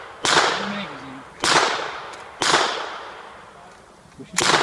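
Gunshots, four sharp cracks about a second apart, each followed by a long echoing decay.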